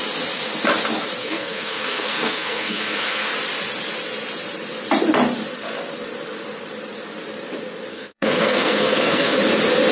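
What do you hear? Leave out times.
Thin pancake batter sizzling in a hot oiled frying pan.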